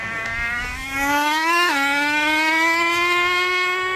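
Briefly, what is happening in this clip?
HPI Nitro Star T-15 two-stroke nitro engine of a 1/10 RC touring car at high revs, its pitch rising and falling as it accelerates and shifts.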